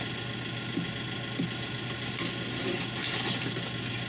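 Plastic headlight housing being pulled apart by hand along its heat-softened Permaseal seam: a light crackling with a few faint clicks, over a steady low hum.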